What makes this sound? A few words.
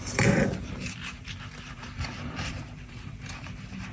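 pastry sheets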